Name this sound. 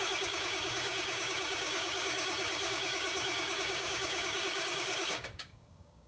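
diesel engine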